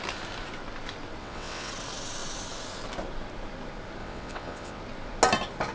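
A kitchen knife cutting through a soft block of cream cheese on a cutting board: quiet squishing of the cheese, with a few light taps of the blade on the board, the sharpest two close together about five seconds in.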